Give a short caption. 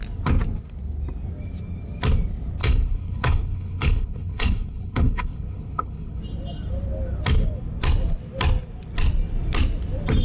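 A wood chisel is struck repeatedly, biting into a board.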